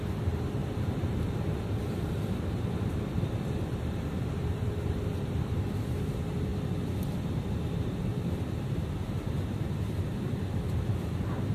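Airbus A320 cabin noise on final approach: the steady low rumble of the wing engines and airflow as heard from a window seat. A faint steady whine runs through the first half, and a short higher tone sounds near the end.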